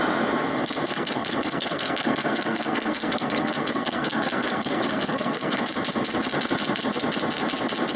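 A stiff brush rapidly dabbing glue into the spine of a clamped book block, heard as a faint, quick run of soft taps, about seven a second, that starts about half a second in.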